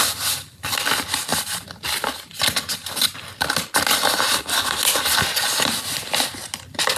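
Paper being handled and worked close up: irregular rustling with many small crackles.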